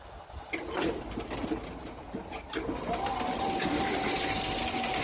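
Level-crossing barrier drive lifting the boom after the train has passed: a sharp click about a second in, then a steady electric-motor whine from about three seconds in as the barrier rises.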